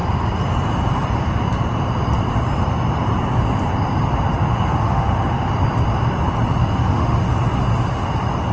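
Steady low rumble of outdoor background noise, even throughout with no sharp thunderclaps, and a thin steady high-pitched tone over it.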